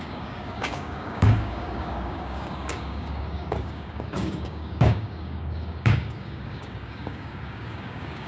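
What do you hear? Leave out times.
Basketball bouncing on a concrete driveway and striking the hoop.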